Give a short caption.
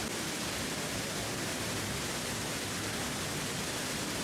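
Steady rush of a shallow brown stream pouring over a small concrete weir and churning white below it.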